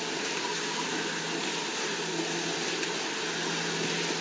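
4-foot veneer rotary peeling lathe running, a steady machine noise with a constant low hum.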